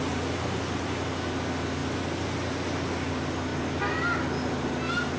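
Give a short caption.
City street traffic: cars passing close by and trolleybuses moving, a loud steady rumble with a low hum underneath.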